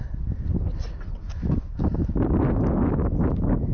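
Wind buffeting the microphone in a steady low rumble, with irregular scuffs and knocks over it.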